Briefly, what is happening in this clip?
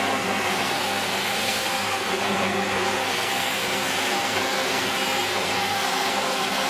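Double-brush carpet washing machine running: a steady motor hum with an even whirring noise that does not change.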